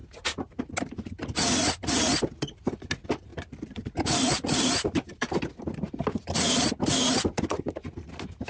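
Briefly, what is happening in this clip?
Yellow one-handed bar clamp being worked to hold a portable pocket-hole jig on a pine board.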